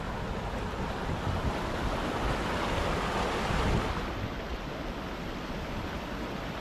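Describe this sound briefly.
Mountain stream rushing steadily over rocks and through small cascades.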